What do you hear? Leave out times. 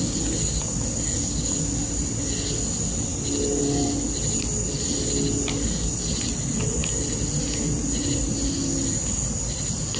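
A steady, high-pitched insect trill runs throughout.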